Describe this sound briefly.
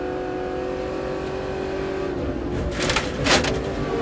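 Onboard engine sound of historic racing cars at speed.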